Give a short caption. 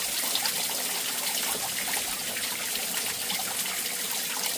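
Steady trickling of running water, like a small stream, as an even hiss.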